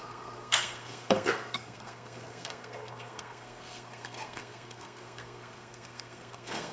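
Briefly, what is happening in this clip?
Kitchen utensils and cookware knocking and clinking a few times.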